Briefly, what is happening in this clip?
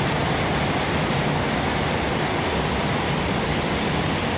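Steady, even hiss of heavy rain.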